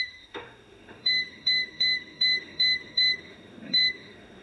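Ikich air fryer's touch control panel beeping as its buttons are pressed to step the temperature up to 400 °F: a single beep, then a quick run of about eight beeps at about four a second, and one more beep a second later. A sharp click comes just under half a second in.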